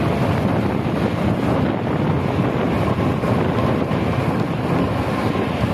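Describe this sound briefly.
Steady rushing noise from a moving tour bus on a rain-soaked road: wind buffeting the microphone over the bus's running and road noise.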